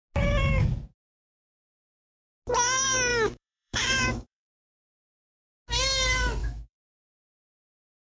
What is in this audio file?
Sound effects > Animals
ANMLCat Cat Meowing Nicholas Judy TDC
A cat meowing.
cat, meow, Phone-recording, animal